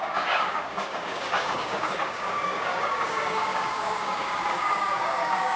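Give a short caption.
Vienna U-Bahn train running into the platform.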